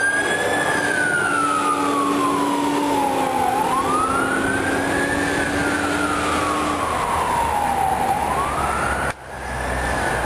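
Fire-rescue ALS unit's siren on wail: each cycle sweeps up quickly and then falls slowly, about every four seconds, three times in all. The sound drops out briefly near the end and the siren carries on.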